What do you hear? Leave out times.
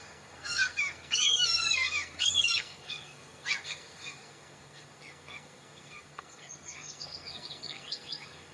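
Birds calling in a long run of short, repeated calls.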